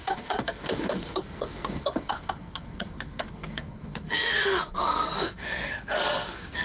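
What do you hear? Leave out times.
Two people having sex.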